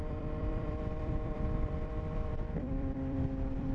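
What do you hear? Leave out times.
2022 Yamaha XSR900's 890 cc inline-three engine with a Kelpi shorty aftermarket exhaust, pulling in gear with its pitch climbing slowly.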